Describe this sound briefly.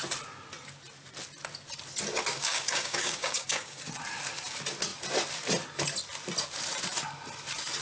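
Clear plastic film crinkling and rustling as hands fold and press it around a damp paper-towel bundle of cuttings, in an irregular run of crackles.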